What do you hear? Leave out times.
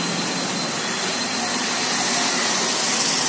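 Steady rushing background noise with a low hum underneath, unbroken throughout.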